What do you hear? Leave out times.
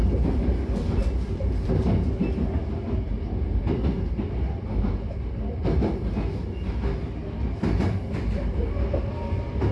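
Inside a Hankyu 9000-series electric train on the move.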